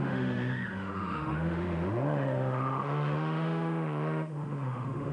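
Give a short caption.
Formula Ford single-seater's engine at full throttle, revs climbing and dropping again and again as the car is flung through tight slalom turns, with tyre squeal.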